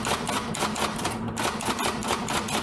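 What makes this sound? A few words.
typewriter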